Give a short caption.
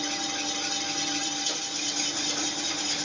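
Steady hum of a commercial kitchen's extractor hood, with faint scraping of a utensil stirring sauce in a stainless saucepan.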